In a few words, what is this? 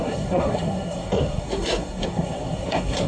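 eggs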